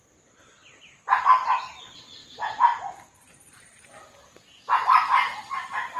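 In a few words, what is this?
dog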